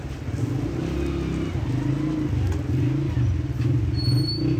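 Street traffic noise: the low, wavering running of vehicle engines, with a short high tone about four seconds in.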